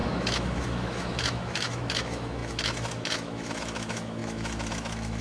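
Camera shutters clicking in irregular single clicks and short pairs, over a steady low hum.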